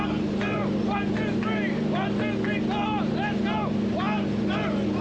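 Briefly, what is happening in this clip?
Steady loud drone of a C-47 Dakota's twin radial engines heard inside the cabin, with the open jump door letting in air noise.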